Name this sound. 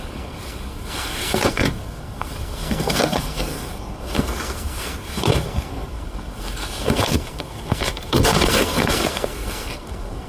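VHS cassettes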